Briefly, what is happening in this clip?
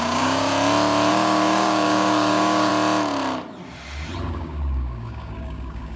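Supercharged V8 of a Dodge Challenger Hellcat idling.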